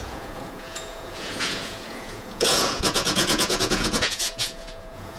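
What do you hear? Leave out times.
Ratchet wrench with a hex bit and socket working rusty bolts off a BMX frame: bursts of fast ratchet clicking.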